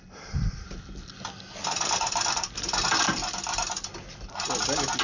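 Manual chain hoist being hauled by its hand chain: the chain rattles and the hoist clicks rapidly, in two spells of a second or two each. A dull thump comes about half a second in.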